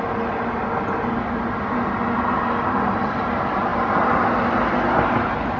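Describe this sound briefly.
Steady road traffic noise, with passing vehicles swelling and fading now and then.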